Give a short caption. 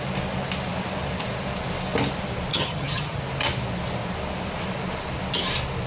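Metal kitchen utensils clinking against cookware, about half a dozen short sharp knocks.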